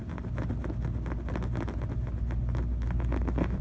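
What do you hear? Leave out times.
Light scratching and rustling on a fabric couch cushion, many small scratchy ticks over a steady low hum.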